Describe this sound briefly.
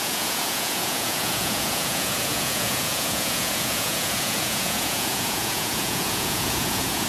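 Steady rushing of water from the Mississagi River's Aubrey Falls cascading over rock ledges close by.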